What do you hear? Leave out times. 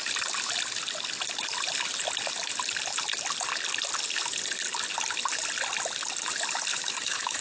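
Garden bird-bath fountain running: a steady stream of water spouting from a cherub figure's jug and splashing into the basin below.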